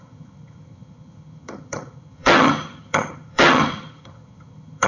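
Ball-peen hammer striking a steel pin punch to drive a taper pin out of a 1920s Monroe Model K mechanical calculator part: two light taps, then three sharp ringing metal-on-metal blows in about a second, the middle one lighter, and a light tap near the end.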